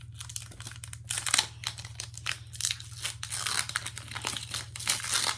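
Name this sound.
foil wrapper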